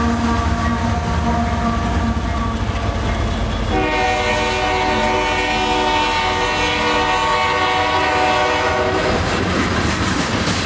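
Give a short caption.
A Union Pacific diesel freight locomotive sounds its horn for a grade crossing. There is a long blast.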